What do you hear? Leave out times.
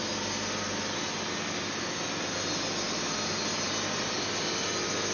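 Wood-Mizer LT70 Wide bandsaw mill running on its diesel engine, the band blade cutting steadily along a cherry cant.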